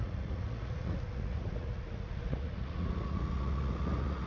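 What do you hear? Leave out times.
Motorcycle engine running at riding speed, a steady low hum under rushing wind noise on a handlebar-mounted microphone.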